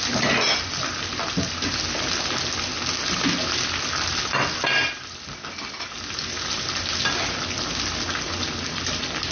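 Thin beef slices sizzling as they fry in bubbling sauce in a nonstick pan, a steady frying hiss. Two brief louder noises stand out, about half a second in and around four and a half seconds in.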